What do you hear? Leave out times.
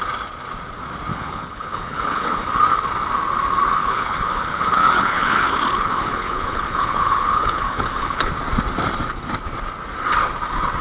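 Motorcycle on the move, heard from the rider's seat: a steady hum that wavers slightly in pitch, with a few short knocks.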